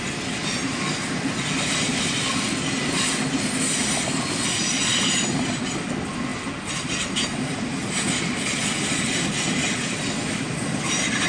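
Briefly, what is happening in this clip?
Passenger train carriages rolling past, wheel and rail noise swelling and fading as each set of wheels goes by, with short high-pitched wheel squeals now and then.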